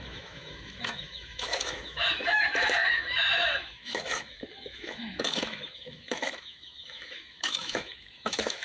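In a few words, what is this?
rooster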